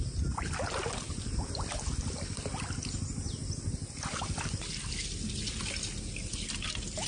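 Shallow muddy water splashing and dripping as a mesh fish trap full of small fish is handled, with scattered short splashes over a steady low rumble.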